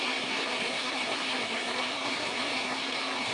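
Craftsman Atlas metal lathe running under a turning cut on a steel pipe, the tool peeling off steel chips. A steady hum and whine at an even level throughout.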